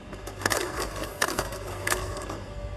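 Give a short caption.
Plastic draw balls clicking against each other and the clear draw bowl as a hand picks through them.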